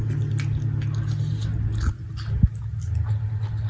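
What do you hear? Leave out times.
Close-up eating sounds: spicy instant ramen noodles being slurped off a fork and chewed, with many short wet mouth clicks and smacks, over a steady low hum.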